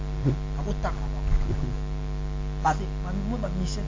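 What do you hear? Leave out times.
Steady electrical mains hum with a stack of buzzing overtones, with a man's voice faintly audible underneath.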